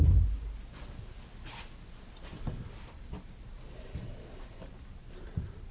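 A single dull thump just after the start, then faint scattered clicks and light taps as the dice are handled and gathered on a felt-covered craps table.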